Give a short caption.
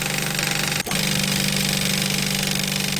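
Leather belt workshop sounds.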